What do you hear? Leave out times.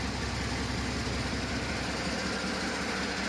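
2013 Mack MP8 inline-six turbo-diesel engine running steadily on a test stand. It is a used engine that runs excellently.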